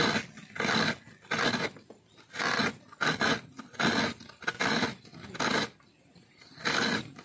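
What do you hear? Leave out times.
A coconut half scraped by hand against a small serrated metal coconut grater set in a steel plate, grating the flesh finely.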